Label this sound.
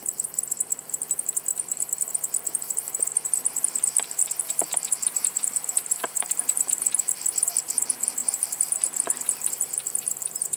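cicada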